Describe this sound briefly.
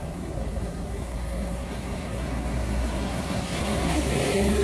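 Class 197 diesel multiple unit pulling away from a station under power and passing close by.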